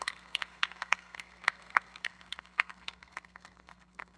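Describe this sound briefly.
Crowd applauding.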